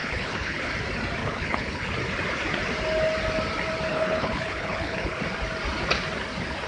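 Waterfall swollen by a flash flood, muddy water plunging and crashing below in a steady, dense rushing roar. A steady high tone joins it about two and a half seconds in and stops shortly before the end, and there is one sharp click about five and a half seconds in.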